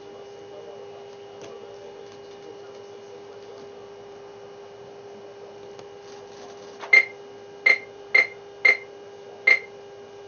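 Five short key beeps from an Icom dual-band D-STAR transceiver as its buttons are pressed to select a new reflector, over a steady low hum.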